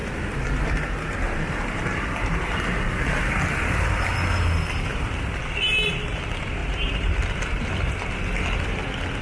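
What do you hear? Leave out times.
Street traffic at a road intersection: a steady rumble of passing cars and engines.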